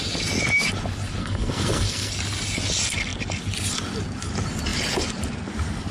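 Knocks and rustles of fishing gear being handled in an inflatable boat, over steady wind and water noise on the microphone. A sharp knock with a brief high chirp comes about half a second in, and more knocks follow at intervals.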